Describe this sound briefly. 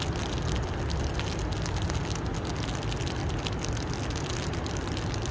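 Steady rain falling on a river: an even hiss dotted with fine ticks of drops, over a steady low rumble.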